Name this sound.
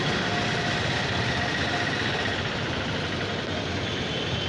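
traffic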